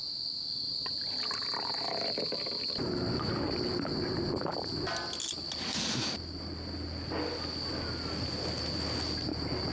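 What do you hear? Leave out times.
Crickets chirring steadily on one high pitch throughout.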